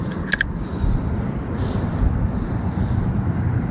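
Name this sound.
ambient noise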